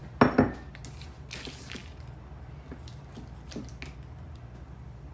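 A ceramic dish sets down on the countertop with a sharp clink about half a second in. A short crinkle of the foil cream-cheese wrapper being peeled follows, then a few faint taps.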